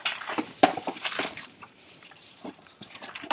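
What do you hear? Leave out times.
Irregular rustling and clattering.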